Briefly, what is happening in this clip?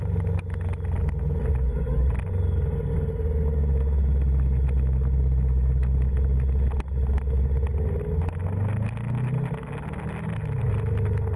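Yamaha VMAX 1700's V4 engine running as the motorcycle rides a winding mountain road.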